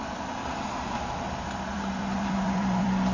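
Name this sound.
motor hum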